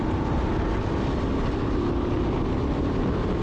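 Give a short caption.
Sodi SR5 rental kart's engine running at speed, heard from the driver's seat over heavy wind and road rush. Its pitch rises and falls as the kart accelerates and slows through corners.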